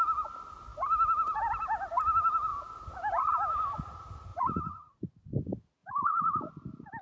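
Common loons giving tremolo calls, bursts of rapid wavering, laughing notes, several birds overlapping at different pitches. The calling breaks off briefly about five seconds in, with a few low knocks, then resumes.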